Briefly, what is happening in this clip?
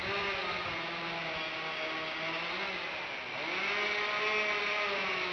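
Two-stroke chainsaw running, its engine note climbing and sagging as it is revved.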